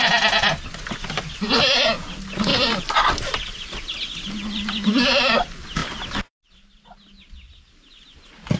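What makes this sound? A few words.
goat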